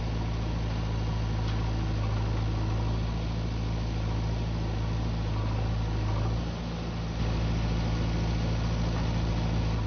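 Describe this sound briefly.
Diesel machinery engines running steadily at a worksite, with a tractor hydraulically tipping a trolley load of soil.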